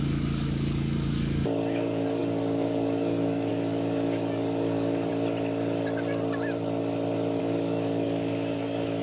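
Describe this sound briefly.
A motor vehicle engine running steadily at an unchanging idle.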